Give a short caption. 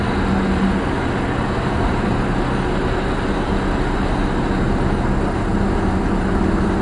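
Steady road and engine noise of a car cruising at highway speed, heard from inside the cabin: tyre rumble and hiss with a low engine drone.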